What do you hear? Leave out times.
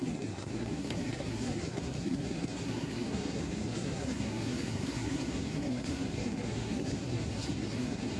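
Fishing boat's engine running steadily while under way: a loud, even drone with water and wind noise over it, and light knocks now and then.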